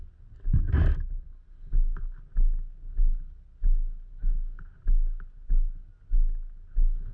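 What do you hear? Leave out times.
A side-by-side's engine runs steadily while driving.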